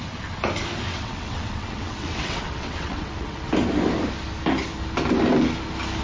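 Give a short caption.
Concrete mixer truck running steadily as flowable fill slides down its chute into a wheelbarrow.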